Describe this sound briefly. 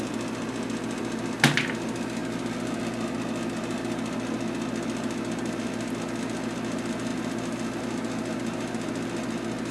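A steady low mechanical hum.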